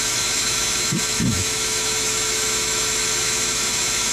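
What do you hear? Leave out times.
Sherline mill running with a steady high motor whine while a small end mill works a brass bar.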